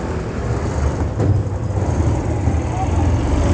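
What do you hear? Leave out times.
A motor vehicle engine running steadily at idle: a continuous low rumble with street noise.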